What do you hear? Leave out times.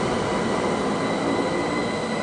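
A train passing.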